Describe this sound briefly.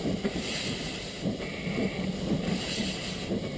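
Beyer, Peacock steam tank locomotive No. 4 Loch (built 1874) starting away at walking pace.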